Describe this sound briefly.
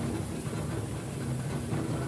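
Sweed PCR1034 scrap prechopper running.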